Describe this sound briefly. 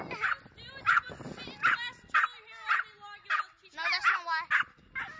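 A dog barking and yipping over and over in short, high-pitched calls, with children's voices mixed in.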